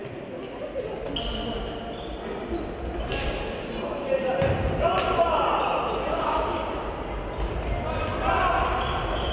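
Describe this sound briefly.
Handball match play in a large, echoing sports hall: the ball bouncing on the wooden floor, sharp footstep and shoe noises, and players' and spectators' shouts coming in bursts.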